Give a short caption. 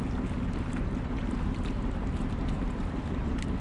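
Motorized outrigger boat (bangka) under way: a steady low engine drone with wind rushing over the microphone.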